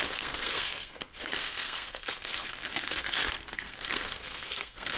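Thin clear plastic bags crinkling as a large bag is tipped out and the small sealed packets of diamond-painting drills spilling from it are handled. Loudest in the first second, then irregular crinkles.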